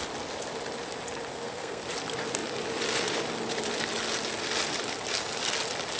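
Mushrooms sizzling in a metal cookpot hung over a campfire, a steady hiss with scattered crackles from the burning logs.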